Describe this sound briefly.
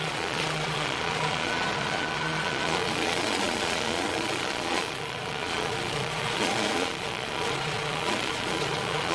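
Stump grinder's gasoline engine running hard as its cutter wheel grinds into a tree stump.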